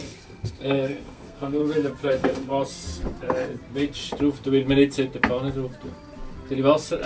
der hüttenwart und die anderen, im goli am grabserberg